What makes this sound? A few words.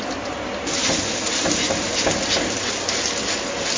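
frying paratha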